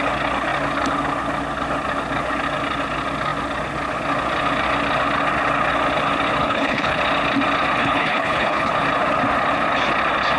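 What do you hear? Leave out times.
Trona Railway Baldwin diesel locomotives working a freight train.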